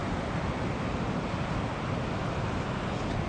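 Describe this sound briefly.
Steady wash of ocean surf mixed with wind.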